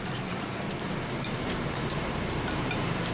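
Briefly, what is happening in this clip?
Chopsticks clicking lightly and irregularly against porcelain rice bowls as people eat, over a steady low hum.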